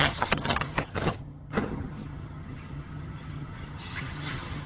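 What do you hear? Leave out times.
Camera handling noise: a string of sharp knocks, bumps and rubbing as the camera is grabbed and carried, with a few louder thuds.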